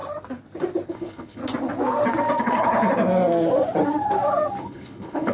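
Chickens clucking, several calls overlapping, loudest from about one and a half to four seconds in, with a few light clicks among them.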